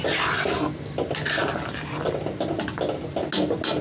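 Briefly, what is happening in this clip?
Spatula stirring thin, simmering potato and curd gravy in a wok, scraping along the pan and clinking against its sides in a run of sharp knocks.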